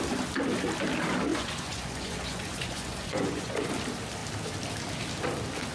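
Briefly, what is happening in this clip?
Steady rain falling on a wet concrete driveway.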